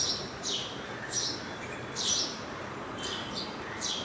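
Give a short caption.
House sparrows chirping.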